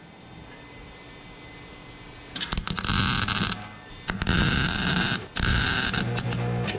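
Electric welder striking an arc in three short bursts about a second long each, starting sharply with a click and carrying a low hum under the hiss, with a faint steady background between the bursts.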